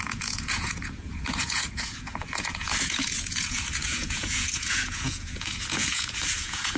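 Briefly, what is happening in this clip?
Soft crinkling and rustling of origami paper being folded and creased by hand, with many small scattered clicks and taps.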